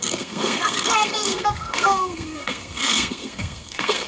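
A young child's high-pitched voice making short calls that rise and fall in pitch, without clear words, with a couple of sharp knocks and a brief hissing burst near the end.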